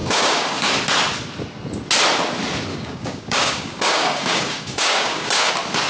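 Rifle shots at an outdoor range: a run of sharp cracks about one to two seconds apart, each with a short echoing tail, with fainter shots between the loudest ones.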